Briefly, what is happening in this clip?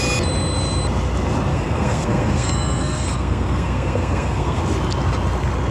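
Fishing boat's engine running steadily under a haze of wind and water noise.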